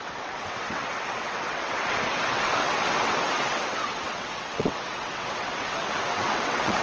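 Ocean surf breaking and washing up the beach, a steady rushing that swells and eases, with wind buffeting the microphone. A short sharp thump a little past the middle is the loudest moment.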